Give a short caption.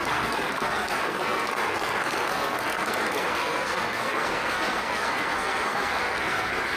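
Audience applauding, a long steady round of clapping that holds unbroken throughout.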